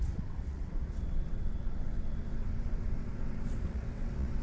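Car running at low speed, heard from inside the cabin: steady engine and road rumble that gets slightly louder about half a second in, when a steady hum sets in.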